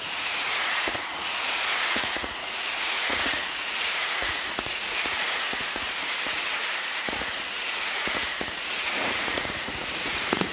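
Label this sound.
firecrackers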